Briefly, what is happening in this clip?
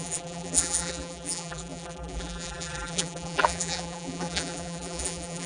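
A few faint, scattered metallic clinks of a bicycle lock and keys being handled, over a steady low background rumble.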